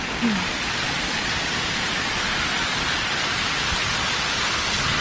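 Water falling and dripping off a rock overhang onto wet rock and shallow pools, a steady splashing patter like heavy rain; the water has seeped through the rock wall from the dammed rivers above. A short low sound that dips in pitch comes about half a second in.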